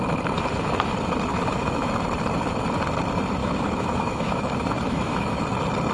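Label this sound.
roar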